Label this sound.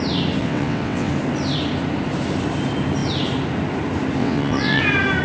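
cat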